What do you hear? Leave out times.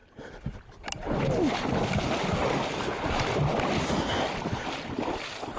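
Rubber muck boots wading fast through shallow creek water, splashing loudly with each step.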